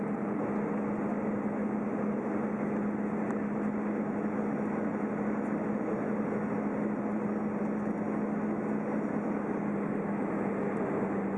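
Airbus A320 cabin noise on final approach, heard from a seat over the wing: a loud, steady rush of engine and airflow noise with a constant low hum.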